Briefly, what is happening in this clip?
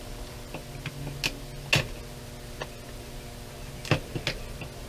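Scattered light clicks and taps of fingers pressing and smoothing a peel-and-stick plastic mosaic tile sheet onto a wall.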